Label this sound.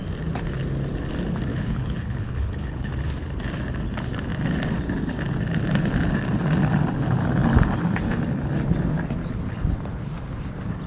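engine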